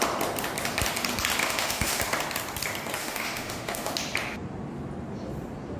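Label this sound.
applause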